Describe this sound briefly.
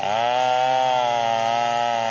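Two-stroke chainsaw run hard at high revs, cutting a coconut palm trunk.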